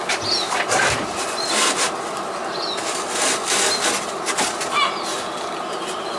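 Handling noise from a stiff foam board being flexed by hand over a wooden form: scattered soft rustles and knocks, with several short high chirps about once a second over a steady background hiss.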